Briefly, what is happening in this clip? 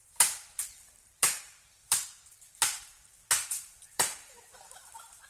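Hand-swung blade chopping into a coconut palm.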